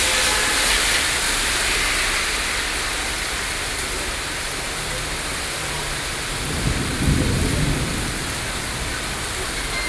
Zhongshan District, Taipei - Thunderstorm
Traffic Noise, Sound of conversation among workers, Sony PCM D50, Binaural recordings